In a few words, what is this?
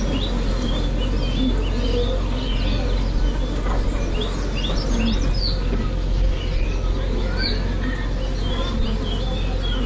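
honeybees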